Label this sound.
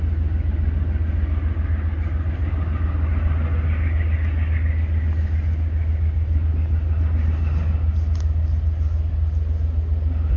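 freight train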